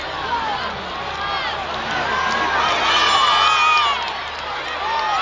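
Rugby stadium crowd shouting and cheering, many voices overlapping close to the microphone. The noise swells about three seconds in and again near the end.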